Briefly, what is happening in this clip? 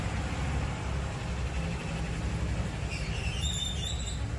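Steady low rumble of road traffic.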